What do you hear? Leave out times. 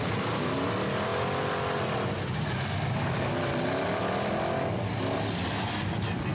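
Many demolition derby car engines running and revving hard together, rising and falling in pitch again and again, with a few sharp bangs of cars crashing into one another.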